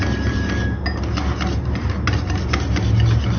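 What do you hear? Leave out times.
Wire whisk beating yogurt, egg white and cornstarch in a ceramic bowl.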